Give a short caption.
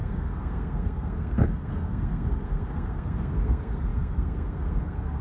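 Steady road noise of a car's tyres and engine heard from inside the moving car's cabin, strongest in the low rumble.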